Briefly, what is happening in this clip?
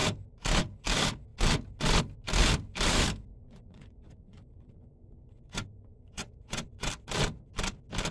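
Ratchet wrench working a fastener in a string of short loud clattering bursts.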